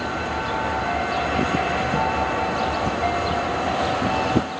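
Freight train rolling by with a steady rumble, its wheels knocking sharply at rail joints a few times, the loudest knock near the end, over a faint steady tone that steps between two pitches.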